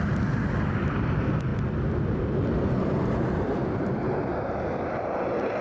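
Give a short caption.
F-22 Raptor fighter jets' twin Pratt & Whitney F119 turbofans at takeoff power as the jets roll and climb out, a loud, steady roar.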